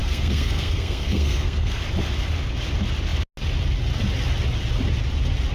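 Heavy rain on a moving car's windshield and body, over a steady low rumble of road and wind noise. The sound drops out for an instant just past halfway.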